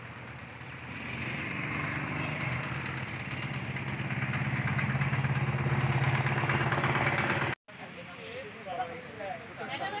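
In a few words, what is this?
road traffic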